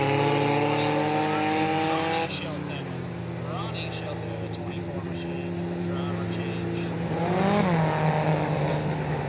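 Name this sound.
race car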